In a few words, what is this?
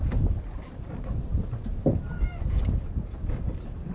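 fishing net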